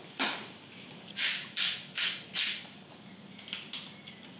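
Seasoned potato pieces tossed in a large salad bowl to coat them: a run of short rustling scrapes, about five in the first few seconds, then fainter ones and a sharp click near the end.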